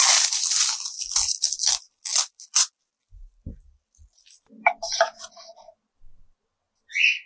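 Painting supplies being handled on a work surface: a crunchy rustle for about three seconds, then scattered soft knocks and a few light clinks.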